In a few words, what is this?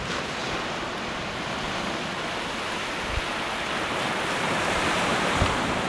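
sea waves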